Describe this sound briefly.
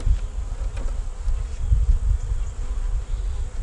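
Honeybees buzzing around an opened nuc hive, under a heavy, gusting rumble on the microphone.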